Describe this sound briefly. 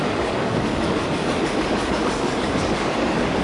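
Double-stack container cars of a freight train rolling past at a steady speed: the continuous noise of steel wheels on the rails.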